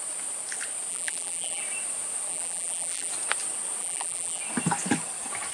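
Steady high-pitched drone of insects. A few faint clicks, and a short louder sound about five seconds in.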